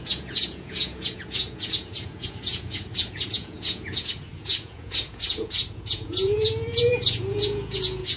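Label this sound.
oriole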